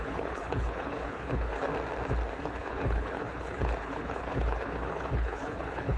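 Heavy rain pelting a stopped car's windshield and roof, heard from inside the car, with irregular low thuds about once a second.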